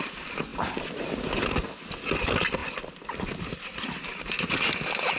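Snow crunching and scraping in irregular bursts, loudest twice in the first few seconds.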